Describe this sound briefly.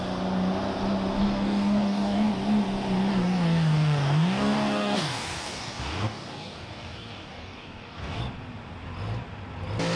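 Pulling vehicles' engines running hard in a string of cuts. First a pickup's engine runs at full power.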